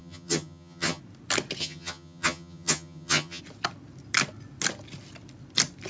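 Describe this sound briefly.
Slime squeezed and kneaded by hand, giving a quick run of sharp wet clicks and pops from trapped air.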